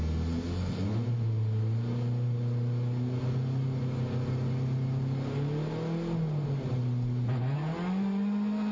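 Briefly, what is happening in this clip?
Rallycross Honda Civic EP3's K20 four-cylinder engine under hard throttle, heard from inside the cabin, with revs climbing and dropping through a run of quick gear changes.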